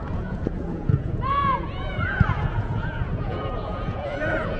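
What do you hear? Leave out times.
Young players and onlookers shouting short calls across the pitch, with a few dull thuds of a soccer ball being kicked on artificial turf.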